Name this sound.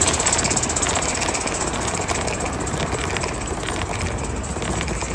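model steam locomotive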